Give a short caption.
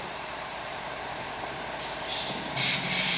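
GE diesel locomotive idling steadily.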